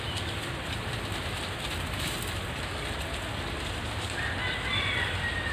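Outdoor ambience: a steady hiss with faint scattered crackles, and a short, thin bird whistle about four and a half seconds in.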